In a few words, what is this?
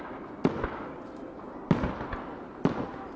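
fireworks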